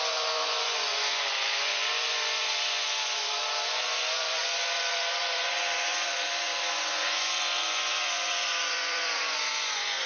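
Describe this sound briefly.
V8 engine of a hot rod pulling tractor running at high revs under load as it drags the weight-transfer sled. The pitch holds fairly steady.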